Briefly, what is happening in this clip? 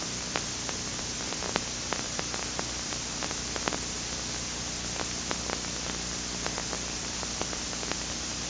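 Steady tape hiss and low electrical hum with scattered faint clicks: the blank audio track of a VHS copy of surveillance-camera footage.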